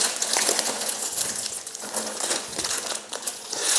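Clear cellophane bag crinkling as hands grip its twisted neck and wrap a gold plastic ribbon around it: a continuous run of small crackles that grows louder near the end.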